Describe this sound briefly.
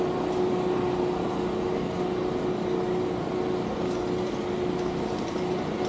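A motor or machine running steadily, giving a constant hum with a steady tone over a noisy rumble.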